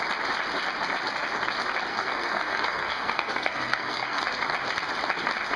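Audience applauding, a dense steady run of handclaps.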